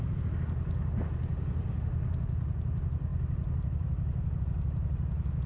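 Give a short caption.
A vehicle under way at road speed in an open-topped vehicle: a steady, unbroken engine drone with wind rush.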